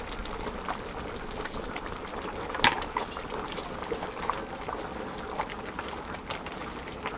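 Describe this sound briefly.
Rice porridge boiling hard in a large pot over a wood fire: a steady bubbling with scattered pops and clicks.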